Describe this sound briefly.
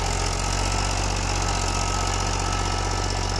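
Farm tractor's diesel engine running steadily under load while it pulls a tillage implement through dry soil, with a thin steady whine above the engine note.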